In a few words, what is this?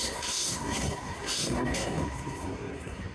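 train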